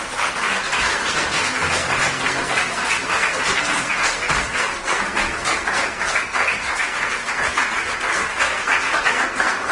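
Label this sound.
audience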